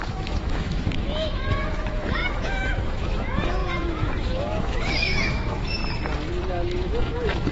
Ziegelwiese Park, Halle (Saale), Germania - WLD2020, World Listening Day 2020, in Halle, double path synchronized recording: A
WLD2020, World Listening Day 2020, in Halle, double path synchronized recording: A
In Halle Ziegelwiese Park, Saturday, July 18, 2020, starting at 7:48 p.m., ending at 8:27 p.m., recording duration 39’18”
Halle two synchronized recordings, starting and arriving same places with two different paths.
This is file and path A:
A- Giuseppe, Tascam DR100-MKIII, Soundman OKMII Binaural mics, Geotrack file:
B – Ermanno, Zoom H2N, Roland CS-10M binaural mics, Geotrack file: